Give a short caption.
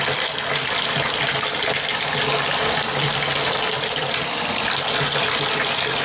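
Bathtub tap running, a steady stream of water splashing into the tub and over the kitten being rinsed under it.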